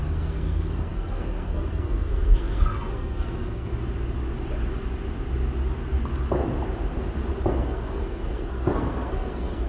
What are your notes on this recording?
In this audio you will hear how the Santa Ana park sounds in the afternoon with sounds of birds, cars, children screaming and running, in the distance you can also hear a game of tennis and shots from the practice site of the Colombian army